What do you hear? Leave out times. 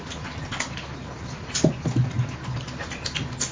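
Someone eating at close range.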